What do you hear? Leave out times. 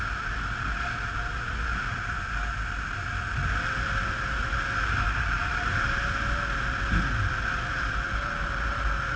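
Wind rushing over the camera's microphone in paraglider flight.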